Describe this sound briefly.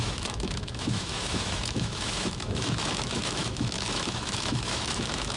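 Heavy rain pelting a car's roof and windshield, heard from inside the moving car: a loud, dense hiss dotted with frequent sharp taps.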